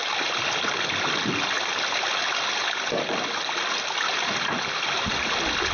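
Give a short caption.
Fresh water trickling and splashing steadily down a rock face.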